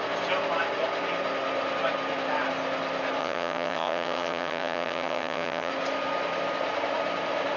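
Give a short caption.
Single-deck bus heard from inside the passenger saloon while under way: the engine and drivetrain hum steadily over interior rattles.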